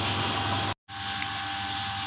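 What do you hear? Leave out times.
Steady rushing noise of a gas stove burner heating a pot of tamarind Pad Thai sauce that is close to the boil.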